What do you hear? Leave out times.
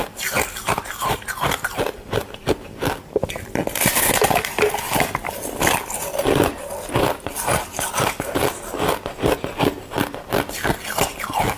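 A slab of yellow ice crunching and crackling as it is bitten and chewed close up: a dense run of crisp cracks.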